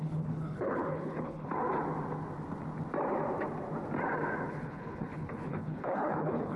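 Tennis rally: the ball is struck by rackets five times, one to two seconds apart, each hit sharp and followed by a short rush of echoing noise from the arena.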